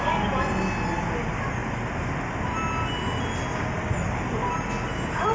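Station platform ambience beside a stopped electric commuter train: a steady low rumble and hum, with people's voices just after the start and again near the end.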